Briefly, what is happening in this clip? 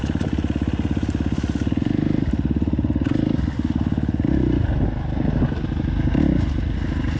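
KTM four-stroke motorcycle engine running under way, its note dipping and coming back up several times through the ride.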